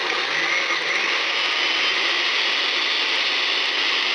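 Countertop blender with a glass jar running steadily, grinding green chiles, garlic and onion in a little water.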